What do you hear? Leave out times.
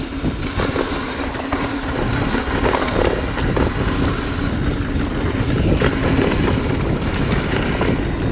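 Wind buffeting a chest-mounted action camera's microphone, mixed with the rumble and rattle of a mountain bike rolling fast over dry dirt singletrack.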